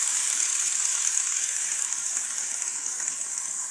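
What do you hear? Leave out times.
KATO N-gauge Hankyu model train running on the track: a steady, high-pitched hiss of its small motor and wheels on the rails.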